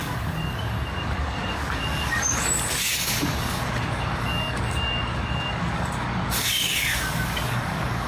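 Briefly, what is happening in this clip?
Semi-truck of a poultry live-haul rig with a steady low engine rumble, broken by short hisses of released air.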